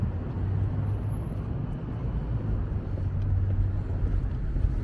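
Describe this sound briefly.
Road traffic on a city street: a steady low noise of vehicles running, swelling slightly as vehicles pass.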